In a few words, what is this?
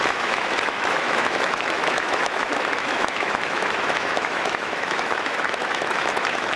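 applause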